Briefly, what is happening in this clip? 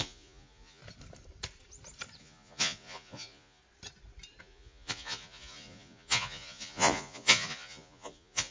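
Long-handled digging tool striking stony soil again and again at an irregular pace, with sharp clinks and duller thuds.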